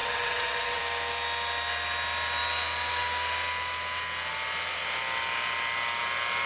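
Neiko mini bench grinder/polisher's high-speed motor running with no load at around 4,400 to 5,000 RPM, its speed slowly climbing. It makes a steady whine of several high tones over a low hum.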